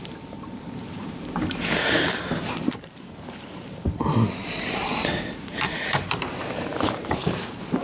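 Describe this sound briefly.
Handling noise on a fishing kayak: scattered sharp clicks and knocks of rods and gear.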